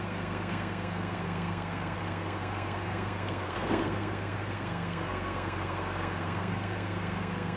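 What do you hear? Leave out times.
John Deere 310E backhoe loader's 4.5-litre four-cylinder diesel engine running steadily while the backhoe boom and bucket are worked, its pitch shifting slightly at times. A single short clunk comes late on.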